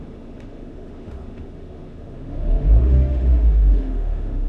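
Car engine idling, then revved about two and a half seconds in, its pitch rising and falling back, heard from inside the cabin. The automatic gearbox is in drive but the car will not move forward: the transmission is not engaging.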